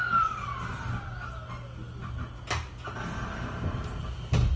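A JR 209 series electric train's motor whine, heard from inside the car, sliding down steadily in pitch over about two seconds under a low running rumble. Two sharp knocks from the wheels and running gear come near the middle and near the end, the second the louder.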